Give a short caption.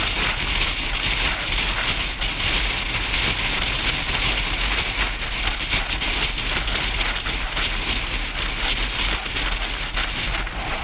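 Motorcycle riding in traffic: steady wind rush over the microphone, with engine and road noise beneath it.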